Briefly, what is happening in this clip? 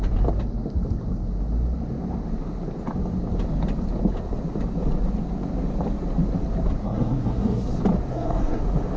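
2016 Jeep Wrangler Unlimited Rubicon crawling slowly down a loose rocky trail: its 3.6-litre V6 runs low under a steady rumble, with the tires crunching over rock and frequent small knocks and rattles.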